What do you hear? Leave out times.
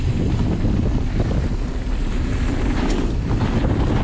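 Wind buffeting an action camera's microphone on a mountain bike riding downhill, with the bike's tyres rolling over dirt and gravel and a few light knocks and rattles.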